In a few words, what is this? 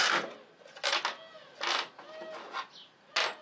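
cordless drill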